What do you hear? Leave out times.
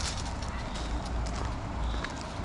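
Footsteps of a person walking on a paved path.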